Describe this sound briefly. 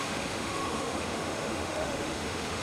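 Steady engine noise of idling emergency vehicles, a fire engine and an ambulance, with road noise.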